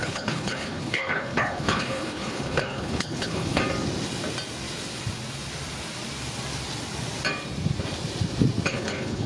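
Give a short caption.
Cubes of beef steak with onion and garlic sizzling on a flat-top griddle, with many quick clicks and scrapes as metal spatulas toss and scrape the pieces across the hot plate.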